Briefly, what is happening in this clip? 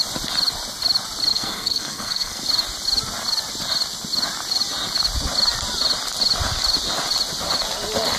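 Horse loping (cantering) on a dirt and gravel arena: a steady, rhythmic run of hoofbeats on loose footing.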